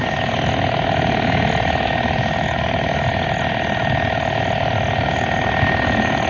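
Motorized sprayer running steadily with a constant whine as its lance sprays herbicide onto weeds.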